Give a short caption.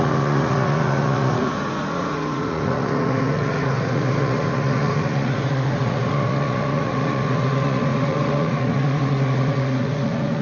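Yamaha 75 hp outboard motor running steadily under load, pushing a river ferry and churning a wake.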